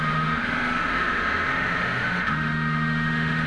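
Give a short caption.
An engine running steadily, its pitch stepping suddenly to a new level several times and drifting slowly in between, with a thin high whine above it.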